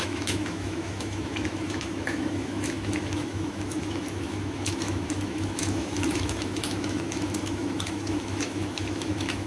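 Scattered light clicks and crackles of a plastic sachet being squeezed by hand to press out paste, over a steady low hum.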